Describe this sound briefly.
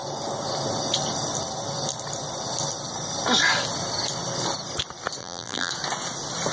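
Garden hose running, water trickling and splashing onto wet concrete, with scattered light clicks and taps.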